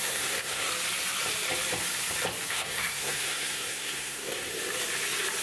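Burger patties sizzling steadily in a frying pan. A spatula scrapes and taps against the pan a few times as it is worked under the patties to check they aren't sticking.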